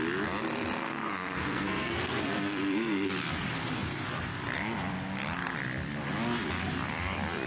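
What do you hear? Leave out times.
Motocross dirt-bike engines revving, the pitch rising and falling over and over as the bikes race round the track.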